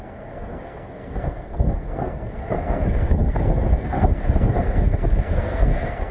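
Typhoon wind gusting hard and buffeting the microphone. The gust builds about one and a half seconds in, is strongest in the middle, and eases near the end.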